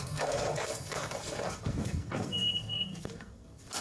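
A dog's excited reunion sounds: scuffling and movement, with a brief high, thin, steady whine about two and a half seconds in.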